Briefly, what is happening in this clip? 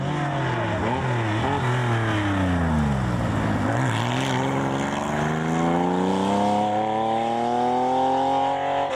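Porsche 911 RS 3.0 rally car's air-cooled flat-six engine revving hard, its note repeatedly climbing as it pulls through the gears and dropping off between pulls. There are two abrupt breaks where one pass gives way to the next.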